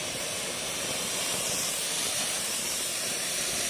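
Anar (flower-pot fountain firework) burning on the ground, spraying sparks with a loud, steady hiss.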